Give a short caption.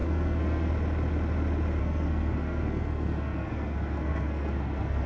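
650-horsepower Caterpillar diesel engine of a Peterbilt 379 running at low revs while manoeuvring a trailer at walking pace.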